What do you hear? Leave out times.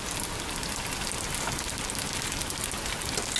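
Beef steak and whole garlic cloves frying in olive oil in a stainless steel pan: a steady sizzle with fine crackling and a few sharp clicks.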